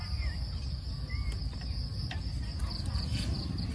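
Crickets chirping in a steady high trill, which becomes pulsed near the end, over a constant low background rumble. A couple of light clicks come in the middle.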